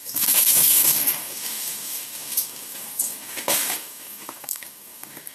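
A cup of water poured over a person's head, splashing onto a cloth hoodie for about a second, followed by a few faint ticks and drips.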